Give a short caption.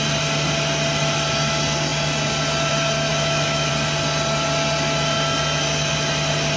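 Okuma MU-500 five-axis vertical machining center milling a metal ring-shaped part with an end mill. The spindle and cutting give a steady whine with several held tones over a steady mechanical noise.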